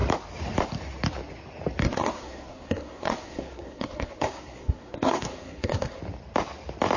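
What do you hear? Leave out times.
Fireworks going off.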